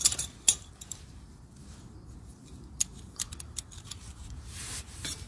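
Sharp metallic clicks and clinks as a top-load washing machine's clutch band, with its coil spring and stacked washers, is handled and fitted over the transmission hub. Two loud clicks come in the first second, then a scattering of lighter ones.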